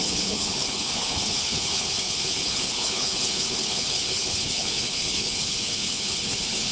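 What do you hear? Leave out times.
A steady, high-pitched drone of summer cicadas in the surrounding trees.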